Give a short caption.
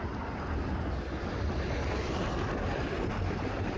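Wind buffeting the microphone in a steady low rumble, over the hum of street traffic.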